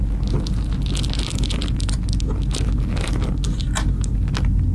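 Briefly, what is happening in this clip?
Fingernails picking and scratching at the sticker over a laptop's M.2 SSD: a run of small irregular crinkles and scrapes.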